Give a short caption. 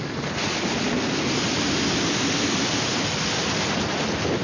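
Steady rush of wind buffeting the microphone of a motorcycle riding at speed, with road noise underneath.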